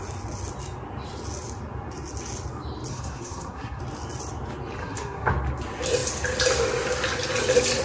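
Short repeated strokes of an Inoue Tosuke kamisori straight razor scraping through lathered stubble, a faint rasp about twice a second. About five and a half seconds in, a tap opens and water runs into the sink.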